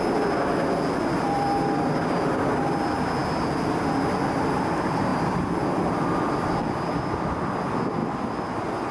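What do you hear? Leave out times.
Steady city noise heard from a high rooftop: a continuous drone of traffic from the streets below, rising and falling slightly in loudness.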